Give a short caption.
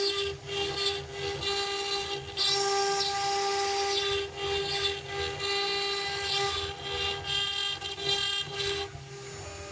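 Spindle of an Acctek 1212 CNC router whining with a steady tone while its bit engraves stone, the noise of the cut rising and falling and dropping out briefly many times.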